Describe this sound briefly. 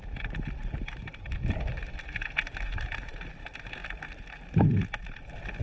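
Underwater sound picked up by a diver's camera.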